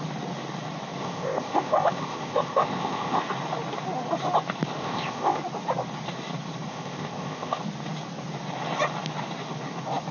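Chickens clucking in short, irregular calls over steady low background noise, with one sharp click about four and a half seconds in.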